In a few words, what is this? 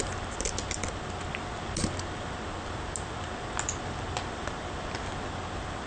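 computer keyboard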